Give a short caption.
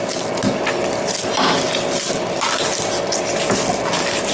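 Hands kneading bread dough in a floured wooden bowl.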